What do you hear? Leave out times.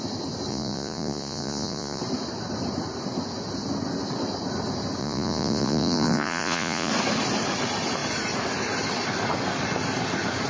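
LHB passenger coaches of an express train passing at speed on the adjacent track, with a steady, loud rush of wheel-on-rail noise.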